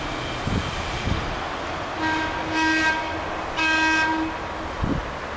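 Horn of the 1905 BC Electric interurban car sounding two short toots, about a second apart, as the car runs away along the track.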